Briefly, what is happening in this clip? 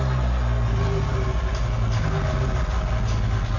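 Twin Mercury 400 outboard motors starting up: a low rumble.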